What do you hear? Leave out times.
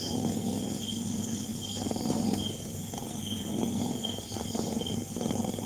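Domestic cat purring while her kittens nurse, a low steady purr that swells and fades in an even rhythm.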